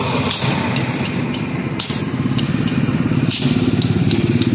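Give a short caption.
Hand hammer striking a hot axe head on a small anvil.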